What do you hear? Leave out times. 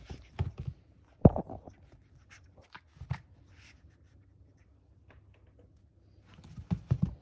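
Shih Tzu puppy play-fighting with a hand on a vinyl mat: irregular thumps and scratching of paws and fingers on the mat, in several short flurries, with the puppy's panting.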